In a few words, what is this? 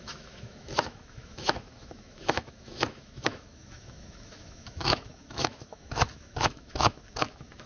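kitchen utensil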